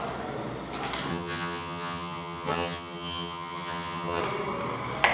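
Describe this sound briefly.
Packaging being handled in a cardboard shipping box: scattered clicks, rustles and crinkles of cardboard and plastic bags.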